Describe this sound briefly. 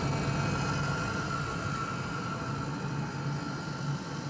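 Atlas Copco GA11FF 11 kW direct-drive screw air compressor running steadily.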